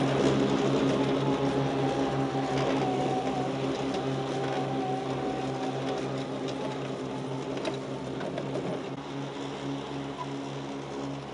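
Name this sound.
electric mower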